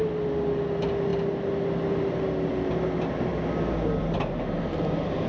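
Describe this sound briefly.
Aircraft pushback tug driving across the airport ramp, its engine running steadily under heavy wind and road noise.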